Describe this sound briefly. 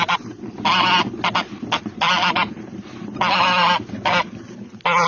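Domestic goose honking over and over.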